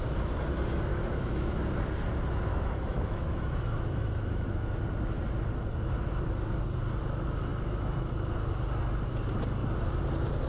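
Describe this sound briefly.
Steady noise of a motor scooter riding through city streets at low speed: a low rumble of engine, tyres and air over the microphone, with traffic around it.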